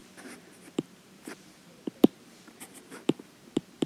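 A stylus on a pen tablet, tapping and scratching as handwriting starts, with half a dozen short, sharp clicks scattered through.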